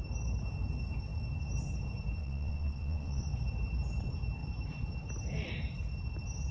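Crickets and other forest insects calling in a steady, high-pitched chorus over a low background rumble, with a short higher call about five and a half seconds in.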